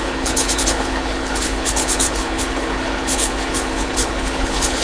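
A marker pen writing in short repeated strokes over a steady low electrical hum, with a brief louder rustle near the end.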